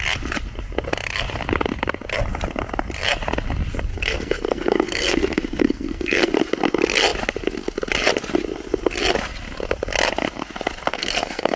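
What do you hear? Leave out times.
Ice skate blades scraping and crunching on frozen lake ice, stroke after stroke, as a skater glides along.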